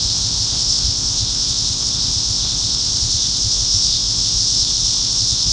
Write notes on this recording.
Cicada noises in the backyard of my parents’ house over Labor Day weekend. At 1:14 I say “it’s humid out.”